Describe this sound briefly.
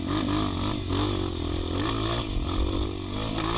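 Dirt bike engine revving up and down in bursts as it climbs a rough, rutted trail, heard close up from the bike itself, with the chassis knocking and clattering over rocks and ruts.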